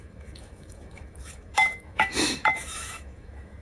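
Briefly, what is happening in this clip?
A spoon clanging against a ceramic soup bowl while scooping seaweed soup: a series of sharp clinks, each ringing briefly.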